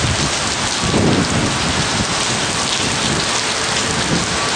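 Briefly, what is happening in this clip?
Heavy tropical-storm rain pouring onto paved ground, with gusts of wind buffeting the microphone.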